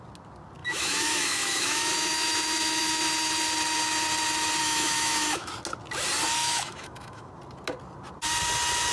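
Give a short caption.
Milwaukee M12 cordless drill running at steady speed with an even whine as it bores into the thin plastic bottom of a water jug.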